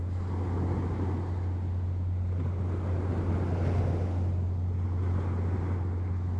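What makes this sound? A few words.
ocean waves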